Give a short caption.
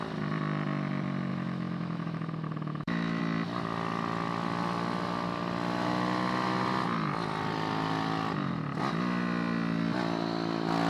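Motorcycle with an SND ZS190 190 cc single-cylinder engine being ridden hard. Its pitch climbs under acceleration and drops sharply at each gear change, over and over, about a dozen times.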